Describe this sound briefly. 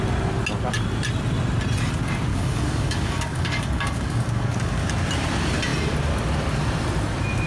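Food sizzling in oil in a hot pan, with frequent sharp clinks and scrapes of a spatula being worked against the pan, over a steady low rumble.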